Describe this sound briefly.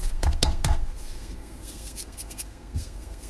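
Hands working a block of manju dough on a floured countertop.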